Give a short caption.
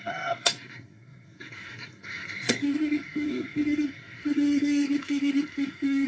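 Morse code received on a Bendix RA-1B aircraft radio receiver in CW mode: a keyed beat tone in irregular dots and dashes over steady receiver hiss and hum.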